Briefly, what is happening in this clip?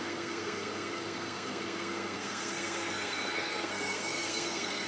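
Band saw running steadily with a regular pulsing hum while its blade cuts through a plywood board.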